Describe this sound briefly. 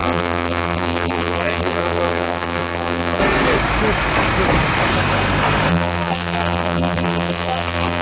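Flatbed tow truck's engine running steadily while a crashed car is loaded, with voices of people standing around and a few short knocks late on.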